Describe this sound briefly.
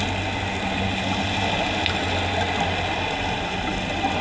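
Underwater ambience heard through a camera: a steady low hum under an even fizzing hiss.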